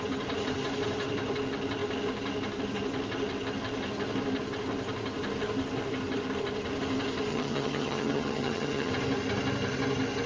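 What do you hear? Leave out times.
Small feed pellet mill driven by a 2 hp electric motor, running steadily under load as it presses mash into chicken feed pellets on the first of three passes.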